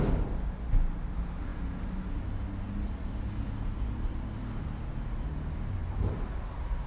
Mala Lazienkowa Street, Srem - wood cutting
at the gate of a wood processing plant. saw machinery sounds and wood rumble coming from a big shed. i was lucky to catch the sound of the machinery starting and winding down. (roland r-07 internal mics)
Śrem, Poland, 1 September 2018, 10:07